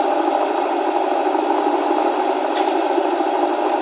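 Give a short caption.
A motor running steadily: a continuous even drone with a light rattle, holding the same pitch throughout.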